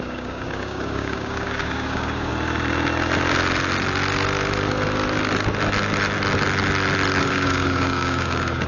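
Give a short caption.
Motorcycle engine running at road speed, its pitch rising and falling as the rider speeds up and eases off through the bends, with wind rushing over the microphone.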